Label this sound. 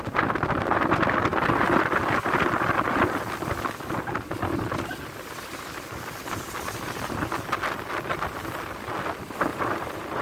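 wind and waves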